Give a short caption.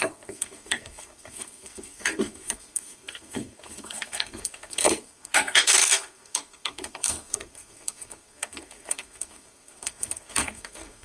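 Screwdriver turning out small screws from the sheet-metal frame of an HP LaserJet M607 fuser assembly: scattered light clicks and small metallic clinks, coming in several short bursts.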